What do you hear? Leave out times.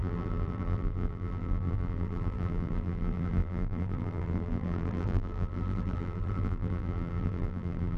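Motorcycle engine running under way, its pitch climbing and dropping in steps several times as the bike speeds up and slows, over steady road and wind noise.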